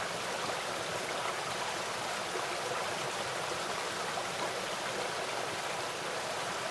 Sec., Balian Rd., Xizhi Dist., New Taipei City - sound of water streams
sound of water streams, Binaural recordings, Sony PCM D50
New Taipei City, Taiwan